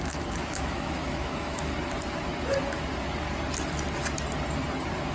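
Siamese cat's paws pattering and claws lightly ticking on a tile floor as it turns after its tail, a few scattered clicks over a steady background hiss.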